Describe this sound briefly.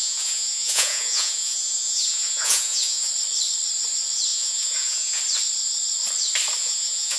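Insects chirring in a steady, high-pitched drone.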